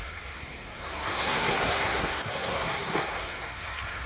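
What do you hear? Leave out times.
Ocean surf.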